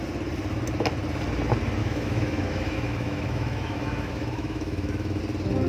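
Steady low motor hum, like an engine idling, with two light clicks about one and nearly two seconds in.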